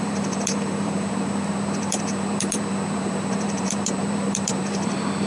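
Computer mouse buttons clicking: about eight sharp clicks, several in quick pairs, as a link is right-clicked and a menu option chosen.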